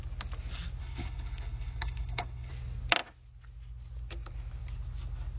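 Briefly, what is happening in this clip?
Scattered light clicks and taps of a 5 mm hex key working the clamp bolt of a battery terminal connector, over a steady low hum.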